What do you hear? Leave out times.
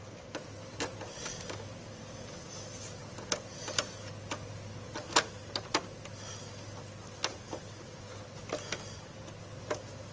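T10 Torx screwdriver driving a mounting screw into a sheet-metal instrument chassis by hand.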